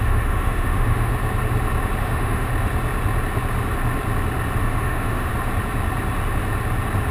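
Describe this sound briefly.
Grumman Tiger's four-cylinder Lycoming piston engine and propeller running steadily on a landing approach, a low, even drone with a constant buzz above it.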